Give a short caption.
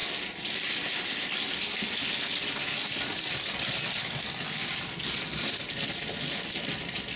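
Handling noise from a handheld camera: dense rustling and small clicks all through.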